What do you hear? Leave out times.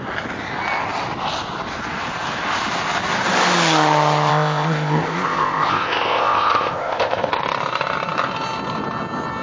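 Subaru Impreza rally car's turbocharged flat-four engine revving hard, its pitch climbing again and again as it pulls through the gears. The sound breaks off abruptly a few times.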